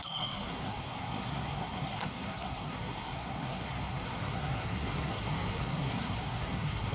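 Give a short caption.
Screwdriver and plastic toy-blender casing being handled as the housing is unscrewed and opened: scattered small clicks and taps.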